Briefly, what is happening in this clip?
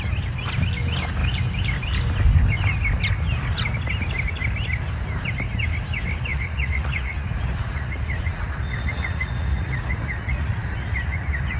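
Short chirping animal calls, repeated many times over a steady low rumble.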